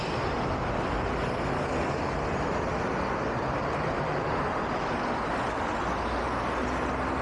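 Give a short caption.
Steady city road traffic: cars and other motor vehicles running along a multi-lane avenue, a continuous noise of engines and tyres.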